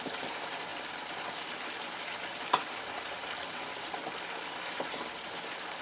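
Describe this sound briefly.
Chicken wings deep-frying in hot oil.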